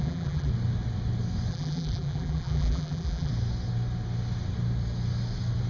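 Dry-erase marker drawing on a whiteboard: faint scratchy strokes about a second in and again near the end, over a steady low hum.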